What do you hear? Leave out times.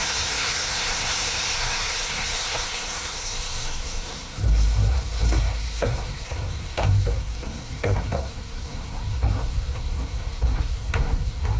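Hot pan of fried dried red chillies and onions sizzling loudly as whisked yogurt is poured in.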